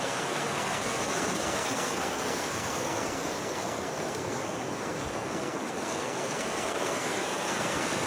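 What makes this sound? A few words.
water slide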